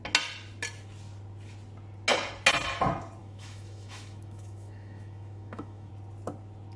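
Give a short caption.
A kitchen knife and cutting board clinking and scraping against the rim of a stainless-steel food-processor bowl as cubed goat cheese is pushed in.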